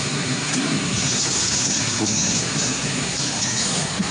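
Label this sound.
ambience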